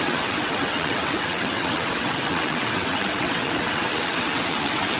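Steady rushing of a fast mountain river's whitewater rapids, a continuous even noise.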